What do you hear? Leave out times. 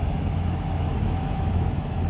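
Shantui crawler bulldozer's diesel engine running steadily under load as it pushes earth.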